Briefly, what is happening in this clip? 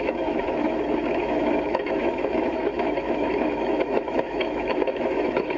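Hay rake rattling steadily as it is towed through the field, its metal tine bars turning and sweeping cut hay.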